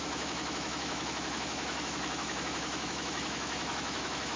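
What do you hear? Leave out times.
Sawmill machinery running steadily, a constant even engine hum that does not change in pitch.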